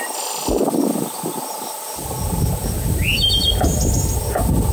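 Rural outdoor ambience with insects buzzing steadily and a bird chirping briefly about three seconds in. Near the end come a few slow, sharp taps of a knife on a wooden cutting board.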